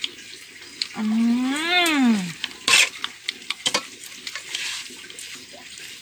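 Spoon clinking and scraping against a metal bowl as a wet salad with snails in their shells is mixed, with one sharp clink about three seconds in the loudest. Shortly before it, a voice gives one drawn-out hum that rises and then falls in pitch.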